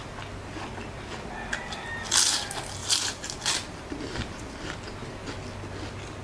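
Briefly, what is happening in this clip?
A person biting and chewing fried lumpia shanghai spring rolls.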